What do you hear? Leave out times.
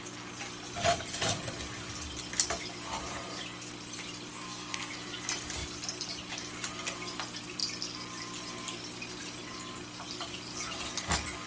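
Near-quiet room with a steady low hum and a few faint clicks and taps.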